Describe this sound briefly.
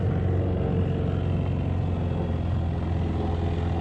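A 20 hp Evinrude two-stroke outboard idling steadily at the dock. The owner says this motor has only 30 psi of compression.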